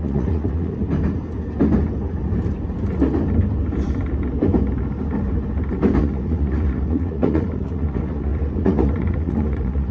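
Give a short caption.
Meitetsu 6800 series electric train running along the track, heard from the driver's cab.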